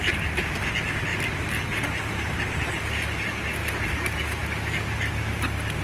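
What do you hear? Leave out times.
Ducks quacking now and then over steady background noise.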